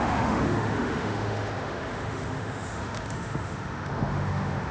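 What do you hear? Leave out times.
Road traffic.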